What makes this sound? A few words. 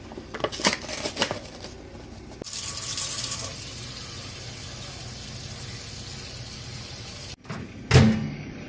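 running water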